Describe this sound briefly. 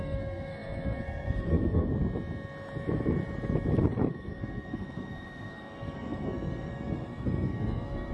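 Skyjack SJIII-3226 electric scissor lift raising its platform.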